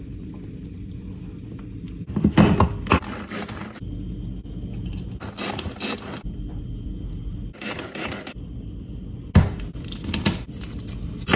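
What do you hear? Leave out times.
Kitchen knife chopping a shallot on a wooden cutting board.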